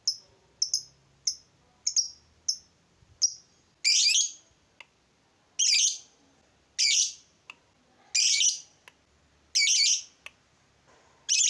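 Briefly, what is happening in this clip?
Fischer's lovebird giving its long 'ngekek' chatter.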